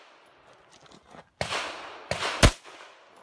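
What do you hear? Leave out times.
Rapid pistol shots from a red-dot-sighted Springfield XD(M) competition pistol during a USPSA stage run.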